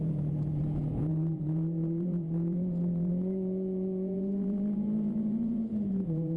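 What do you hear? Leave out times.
Car engine heard inside the cabin while the car is driven hard on a race circuit, rising in pitch under acceleration.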